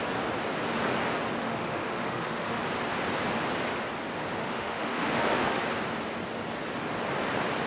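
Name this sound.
ocean waves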